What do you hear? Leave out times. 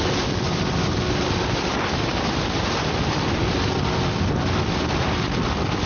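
Heavy wind noise buffeting the microphone of a Yamaha sport bike ridden at about 100 km/h, with the engine running steadily underneath.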